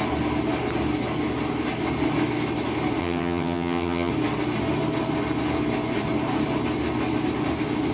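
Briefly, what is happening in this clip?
Vertical modular top-load washer running its recalibration cycle after a gearcase replacement.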